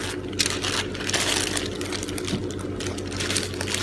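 Thin plastic bags worn as gloves crinkling and rustling irregularly as hands roll sticky cookie dough into balls.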